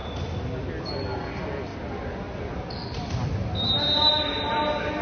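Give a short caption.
Volleyball rally in an echoing gym: sharp ball hits and shoe sounds on the hardwood, with players and spectators calling out.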